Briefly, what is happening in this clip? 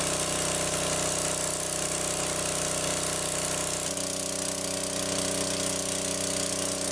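Small engine-driven water pump running steadily, pumping water out of a lake.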